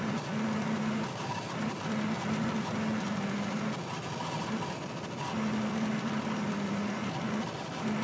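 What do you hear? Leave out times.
Inside the cabin of a 1988 Toyota Crown Wagon cruising at around 80–90 km/h: steady engine and road noise.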